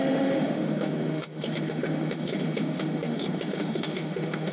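Car cabin at highway cruising speed: a steady engine drone over road and wind noise, with scattered sharp clicks throughout.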